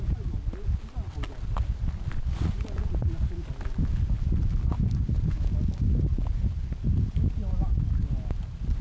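Footsteps of a person walking along a dirt path, an irregular run of soft thuds over a low rumble.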